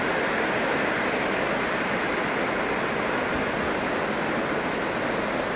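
Steady rushing rumble of a departing locomotive-hauled passenger train rolling away out of the station, easing slightly as it goes.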